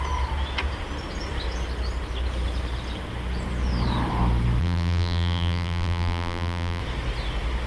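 Outdoor background: a low, steady engine hum from a distant vehicle, swelling a little just past the middle, with birds chirping faintly and a couple of faint clicks.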